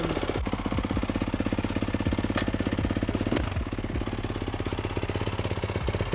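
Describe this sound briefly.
Dirt bike engine running.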